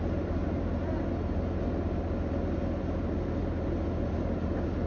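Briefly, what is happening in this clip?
Diesel engine of a compact track loader running steadily under load, driving the hydraulics of a tree spade that lifts a grass tree with its root ball.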